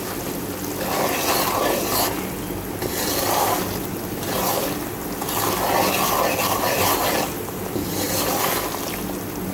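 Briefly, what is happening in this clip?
Semolina roasting in hot ghee in a wok, a faint steady bubbling sizzle.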